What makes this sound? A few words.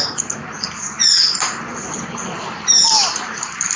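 animal call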